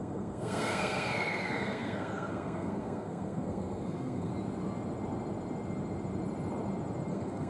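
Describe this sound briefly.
Train moving at a station platform, running with a steady rumble.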